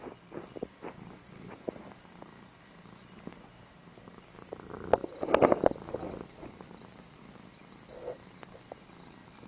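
Seal point ragdoll kitten purring, in short repeated pulses. About five seconds in there is a louder burst of rubbing noise.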